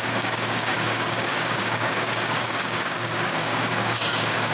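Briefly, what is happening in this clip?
Masala-coated brinjal (aubergine) slices shallow-frying in sesame oil on a dosa tawa: a steady sizzle with a few sharper crackles.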